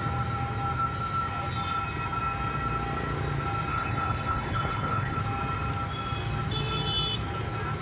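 Motorbikes and cars driving past in a steady rumble of engines and tyres, with a steady high-pitched tone over the traffic.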